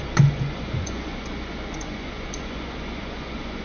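Sparse, irregular clicks of a computer mouse and keyboard, a few clicks a second at most. One louder knock comes about half a second in.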